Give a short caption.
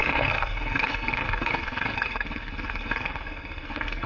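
KTM RFS 540 EXC dirt bike's single-cylinder four-stroke engine running with the throttle rising and falling, mixed with clatter and knocks as the bike rides over rocks.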